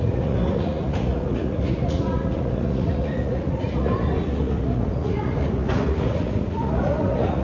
South Satellite, SeaTac Airport - SeaTac #1
Seattle-Tacoma International Airport, downstairs at the entrance to the South Satellite shuttle subway. I never liked the way the Muzak keeps seeping in.
King County, Washington, United States of America, 19 December 1998